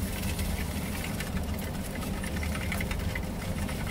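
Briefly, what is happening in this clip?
Dwarf hamsters' paws pattering and scrabbling on a green plastic exercise wheel as they run in it, with light clicks and rattles of the wheel over a steady low hum.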